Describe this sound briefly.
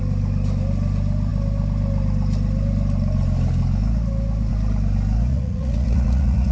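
Nissan Patrol's engine running steadily under load as it pulls through water and broken lake ice.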